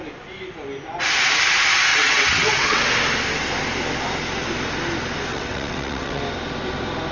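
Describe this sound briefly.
A machine starting up.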